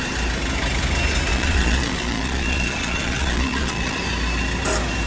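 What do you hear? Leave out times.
A delivery box truck's reversing alarm beeping over and over, a short high tone repeated, over the low rumble of its running engine.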